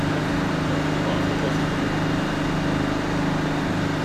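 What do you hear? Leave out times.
Steady mechanical drone from the stationary E331-series train, whose cars carry portable air compressors: an even low hum with a faint steady high whine above it.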